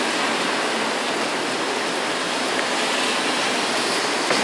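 Heavy rain pouring down in a thunderstorm, making a steady, even hiss, with one sharp tick near the end.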